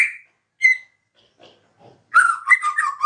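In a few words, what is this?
songbird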